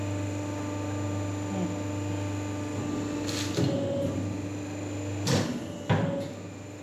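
Double-die hydraulic paper plate making machine running with a steady hum from its motor and pump, with three sharp clunks in the second half as the hydraulic valve levers are thrown and the dies press; the last two clunks are the loudest.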